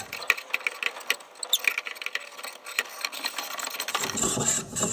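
An AR-15 keymod free-float handguard being screwed by hand onto the barrel nut: a run of quick, light metal clicks and rattles, with a brief scrape falling in pitch about two seconds in.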